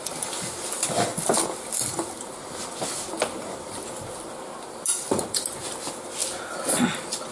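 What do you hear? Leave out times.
Forks and spoons clinking and scraping against a baking tray and a serving bowl as food is dished up, in scattered sharp clinks at irregular intervals.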